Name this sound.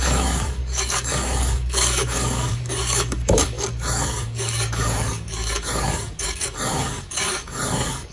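file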